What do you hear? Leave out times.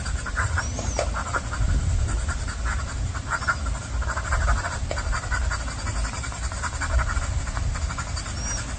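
Pencil scratching faintly on paper in short, irregular shading strokes, with a few sharp clicks.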